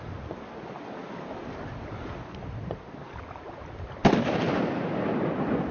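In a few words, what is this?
rifle shot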